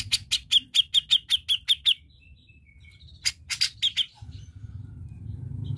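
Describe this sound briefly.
Grey-cheeked bulbul (cucak jenggot) calling in rapid chattering trills of fast repeated notes.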